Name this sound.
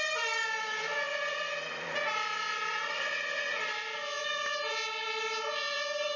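siren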